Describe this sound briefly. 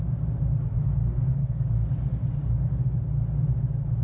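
Motor yacht's engines running under way, a steady low rumble with some wind buffeting on the microphone.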